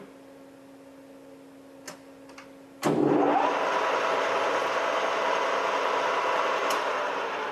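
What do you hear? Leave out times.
Takisawa TSL-1000D engine lathe being shifted to a different spindle speed: a few lever clicks over a steady motor hum.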